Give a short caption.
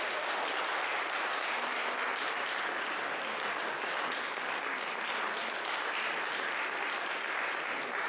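Audience applauding.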